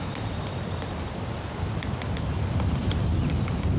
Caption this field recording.
Some birds, a woodpecker and light wind in the bush. Recorded in the Tall Grass Prairie Reserve, in Oklahoma. Sound recorded by a MS setup Schoeps CCM41+CCM8 Sound Devices 788T recorder with CL8 MS is encoded in STEREO Left-Right recorded in may 2013 in Oklahoma, USA.